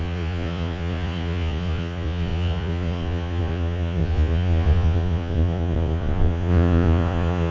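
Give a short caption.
Steady road and traffic noise with wind rush, heard while riding on a moving motorbike through city streets.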